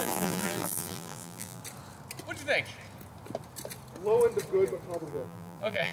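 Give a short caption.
Rattan swords striking shields and armour in flurries of rapid sharp cracks and clacks.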